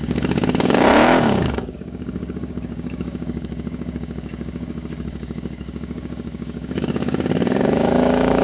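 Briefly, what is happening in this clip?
Royal Enfield Continental GT 650's parallel-twin engine idling just after a cold start, on stock headers with slip-on mufflers.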